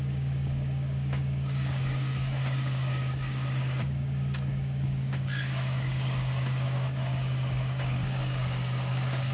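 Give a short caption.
Benchtop scroll saw running with a steady hum.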